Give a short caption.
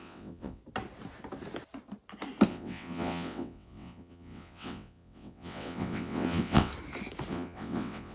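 Irregular knocks, scrapes and rustling of a baby playing, pushing a chair across the floor and handling plastic toys.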